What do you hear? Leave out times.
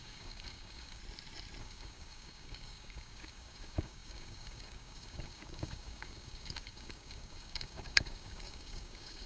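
Mountain bike rolling fast downhill over a loose gravel track: a steady rumble of tyres on gravel with the bike rattling, and a few sharp knocks over bumps.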